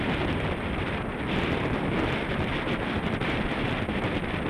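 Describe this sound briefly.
Steady, loud wind rushing over the microphone of a camera mounted on a moving road bike's handlebars.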